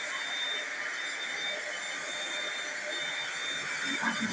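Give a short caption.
Corded stick vacuum cleaner running steadily on a hardwood floor.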